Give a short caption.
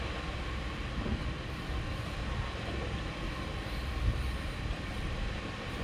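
Steady low mechanical rumble with a faint constant hum, mixed with wind buffeting the microphone.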